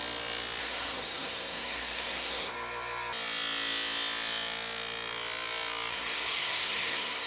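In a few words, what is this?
power tool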